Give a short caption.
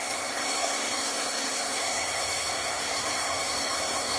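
Electric drive motor of a vertical platform wheelchair lift (Affordable Lifts model KCSPM3648) running steadily as it raises the platform with a rider in a wheelchair.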